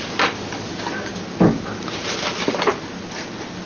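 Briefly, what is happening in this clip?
A few scattered soft taps and knocks as a cat bats at a feather wand toy on a carpeted cat tree.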